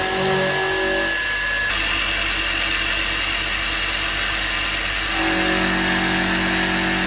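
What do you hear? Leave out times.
Milling machine running.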